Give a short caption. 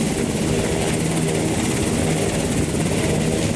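Sikorsky H-60 Seahawk helicopter hovering low overhead: steady rotor and turbine noise over rotor-wash hiss.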